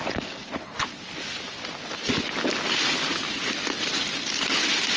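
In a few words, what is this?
rustling leaves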